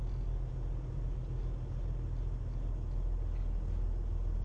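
Steady low diesel drone of a 2015 Kenworth T680's engine heard inside the cab, running at low speed as the truck creeps along in stop-and-go traffic.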